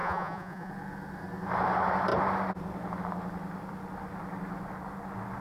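Pickup truck engine running with a steady low hum as the truck creeps along a gravel road. There are two short rushes of noise, the second ending in a sharp click about two seconds in.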